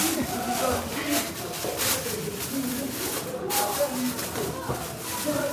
Couloir de la SEGPA, collège de Saint-Estève, Pyrénées-Orientales, France - Ménage
Preneur de son : Nabil